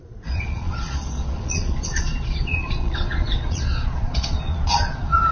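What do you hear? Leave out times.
Outdoor birdsong: several small birds chirping and calling in short, scattered notes, over a steady low background rumble.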